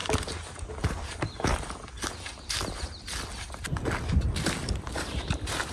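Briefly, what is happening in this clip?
Footsteps crunching through dry fallen leaves on a forest trail, an uneven run of steps.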